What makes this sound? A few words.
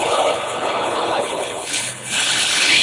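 pressure washer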